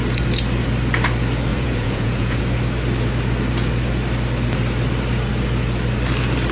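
Steady loud drone of commercial kitchen ventilation with a deep, unchanging hum underneath, and a few light clicks and clinks about half a second in and again near the end.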